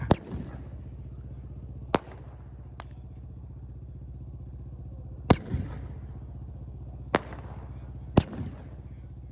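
Consumer firework cake firing slowly, one shot at a time: about six sharp bangs spaced one to three seconds apart. A steady low hum runs underneath.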